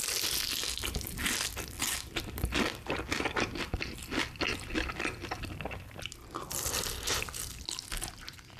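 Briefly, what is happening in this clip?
Close-miked eating of Kyochon Honey Combo fried chicken: crisp crunching of the glazed fried coating as it is bitten and chewed, with wet chewing between several louder bursts of crunch.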